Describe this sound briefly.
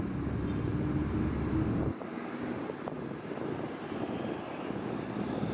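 Road traffic at an intersection: engines running and vehicles passing.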